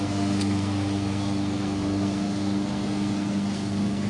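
A steady, even machine hum with a low drone and a few fixed tones, as from a running motor.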